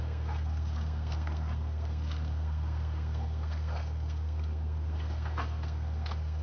Müggelsee, Köpenick, Berlin, Deutschland - tour boat departing
a tour boat departs, decending drone
(Sony PCM D50)
Berlin, Germany, September 2016